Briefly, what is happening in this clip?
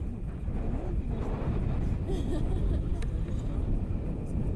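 Airflow buffeting the microphone of a camera on a paraglider in flight, a steady low rumble, with faint voices under it.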